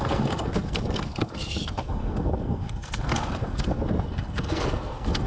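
Wind buffeting the microphone on a small boat at sea, a steady low rumble, with many scattered clicks and knocks.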